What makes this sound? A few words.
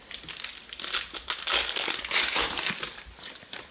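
foil wrapper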